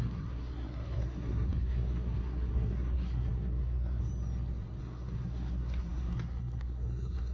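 A fishing boat's engine running steadily, a low even drone. A few faint light clicks sound over it now and then.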